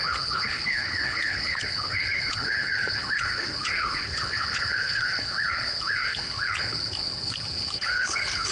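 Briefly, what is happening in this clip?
Woodland ambience: a steady, high-pitched insect drone, with long runs of rapid, repeated, chattering bird calls that break off and start again. Scattered sharp clicks and smacks of hand-eating come through.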